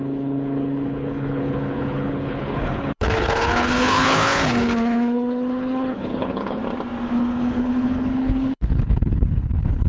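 Sports car engine running at a steady cruise, heard from inside the car. After a brief gap about two and a half seconds in, it revs up with rising pitch and a rush of wind noise, then settles back to a steady tone; another brief gap comes near the end.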